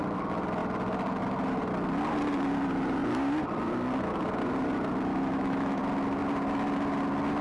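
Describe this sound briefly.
Two-stroke single-cylinder engine of a 1992 Suzuki RMX250 dirt bike, heard on board while riding, running at a steady pitch that dips and climbs again a few times as the throttle is rolled off and reopened.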